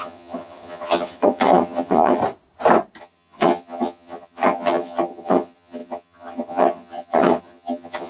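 Irregular clicks, knocks and rattles of a Mosquito Magnet's hollow plastic housing being handled and fitted down onto its base, with the sharpest knocks about three and seven seconds in.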